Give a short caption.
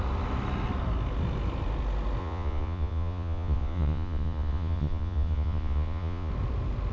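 Steady low rumble of a car driving on city streets: engine and road noise with no sharp events.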